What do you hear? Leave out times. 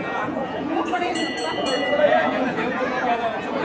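Crowd chattering in a temple hall, with a metal temple bell rung in several bursts of quick repeated strikes.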